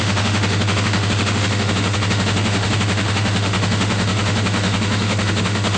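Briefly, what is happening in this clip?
Rolls-Royce Merlin V12 and Bristol Hercules sleeve-valve radial aero engines running together at a steady speed on test stands: a loud, rapid, even exhaust beat over a deep hum.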